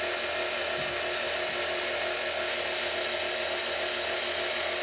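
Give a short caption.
Grizzly G0704 CNC mill spindle running steadily at about 4,650 rpm, an even machine whine. Its spline rattle against the quill is silenced by a bushing turned from a hockey puck, and it runs much quieter.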